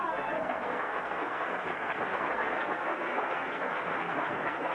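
Theatre audience applauding steadily, with laughter fading out at the start.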